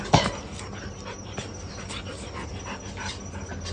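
A dog panting softly, with two sharp clicks in the first half-second.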